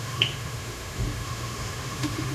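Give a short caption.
Chicken pieces frying softly in a pot on low heat, under a steady low hum, with a few small clicks and a dull knock as fish sauce is poured from a plastic bottle onto a metal spoon.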